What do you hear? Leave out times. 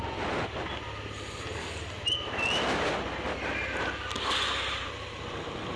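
Motorcycle engine running at riding speed, with wind rumbling on a helmet-mounted action camera's external microphone.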